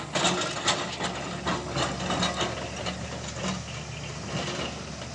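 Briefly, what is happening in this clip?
SANY SY350 crawler excavator's diesel engine running steadily, with spells of scraping and clattering as the bucket digs into rocky soil.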